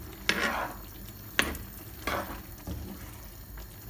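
A spatula stirring a simmering stew in a large pan: several scrapes and knocks against the pan about a second apart, over a steady simmer.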